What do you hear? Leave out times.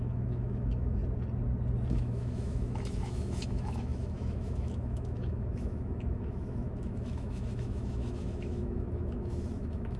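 Steady low hum of a car's engine running.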